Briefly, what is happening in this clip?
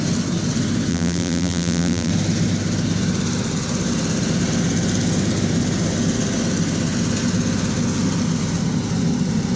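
Engines of harbour-works machinery running steadily, a constant low drone.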